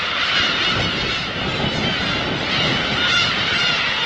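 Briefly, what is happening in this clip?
Many black-tailed gulls calling at once, a dense chorus of overlapping cat-like mewing calls with no break.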